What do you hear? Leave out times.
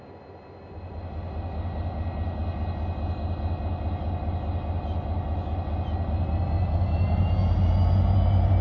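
KiwiRail DFB class diesel-electric locomotive pulling away and accelerating past at close range, its engine throbbing heavily with a whine that climbs in pitch.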